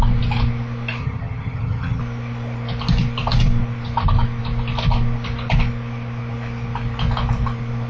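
Computer keyboard being typed on: irregular key clicks, several in quick runs, over a steady low electrical hum.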